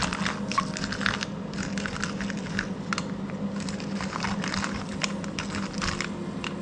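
Wooden pepper mill being twisted by hand, grinding peppercorns in short runs of dry crunching clicks, with a steady low hum behind.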